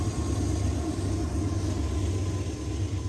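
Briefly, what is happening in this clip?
Norfolk Southern double-stack intermodal container train rolling past close by: a steady low rumble of steel wheels on the rails with a hiss on top.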